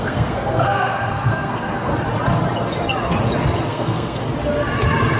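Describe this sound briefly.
A light volleyball rally echoing in a large sports hall: repeated slaps of hands and arms on the soft plastic ball, with players shouting calls to each other several times, and short high squeaks off the court floor.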